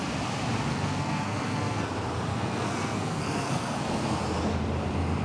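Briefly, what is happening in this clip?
Road traffic noise with a vehicle engine's low hum.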